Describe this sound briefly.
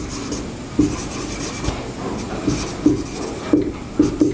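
Marker pen writing on a whiteboard.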